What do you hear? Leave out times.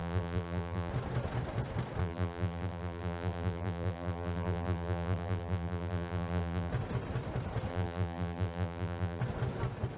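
An old tractor engine running with a rapid, even beat.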